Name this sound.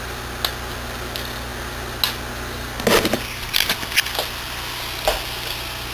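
bottle handling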